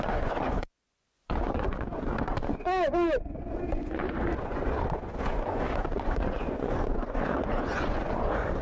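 Ice hockey play picked up by a body-worn Bluetooth microphone: a steady scraping, rubbing rush of skates on ice and mic noise, with frequent clacks of sticks and puck. The audio cuts out completely for about half a second near the start, and a short falling shout comes about three seconds in.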